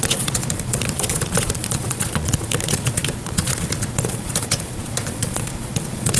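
Typing on a laptop keyboard: a quick, uneven run of faint key clicks.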